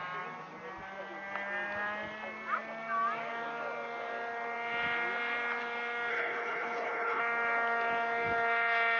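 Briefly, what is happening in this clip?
Radio-controlled model airplane flying past.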